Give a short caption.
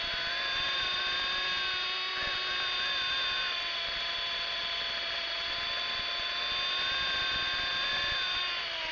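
MJX F45 RC helicopter in flight: the electric motor and rotor give a steady high whine.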